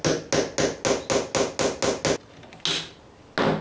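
Hammer driving a nail into a thin wooden runner through a pre-drilled pilot hole: a run of about ten quick, light taps at roughly four a second, then two harder, spaced blows.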